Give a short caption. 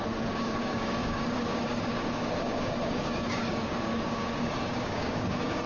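Amusement-park train running along its track, heard from an open passenger car.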